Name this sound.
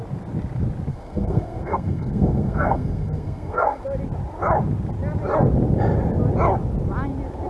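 dog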